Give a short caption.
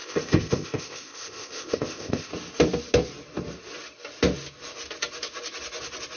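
Scrubbing a large sheet pan in a kitchen sink: a continuous rasping rub of the scourer on the pan, stroke after stroke.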